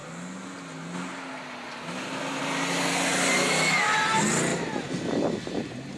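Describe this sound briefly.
A 4x4's engine revving up and down as it drives over sand dunes.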